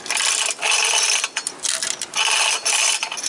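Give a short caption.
Manual chain hoist being worked by its hand chain.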